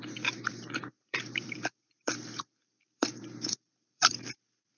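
Crackly clicks and rustling picked up close to a microphone over a low hum, in five short spurts with silent gaps between them.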